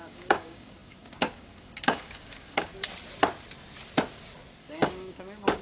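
Chopping strikes on wood, about ten sharp blows spaced irregularly, roughly one or two a second.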